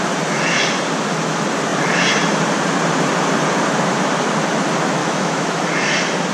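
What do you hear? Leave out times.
Steady rushing noise of heavy typhoon rain. A few short, high animal calls sound over it.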